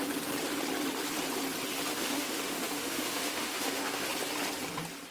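Toilet flushing: a steady rush of water that fades out near the end.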